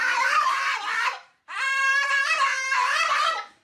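French bulldog whining in two long, high-pitched cries, the second starting just after the first breaks off, each wavering in pitch.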